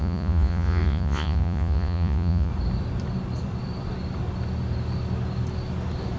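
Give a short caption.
A cricket trilling steadily in a high, even tone over a low background rumble.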